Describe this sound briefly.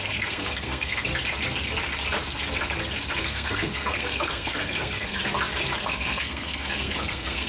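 Steady rushing hiss, like running water, with light handling ticks and crinkles over it.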